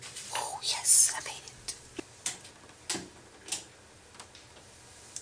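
A person whispering softly for a second or two near the start, followed by a few small clicks against quiet room tone.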